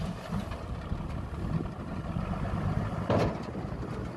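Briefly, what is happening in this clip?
Hyundai dump truck's diesel engine running while the truck tips its bed to dump dirt.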